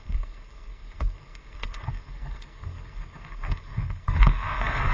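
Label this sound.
wind noise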